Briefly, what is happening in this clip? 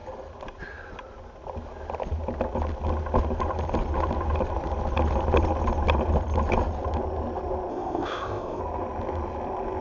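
Bicycle ride heard from a GoPro on the bike.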